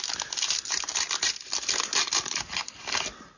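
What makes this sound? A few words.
card pack wrapper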